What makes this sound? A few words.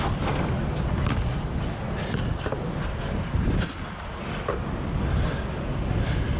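basketball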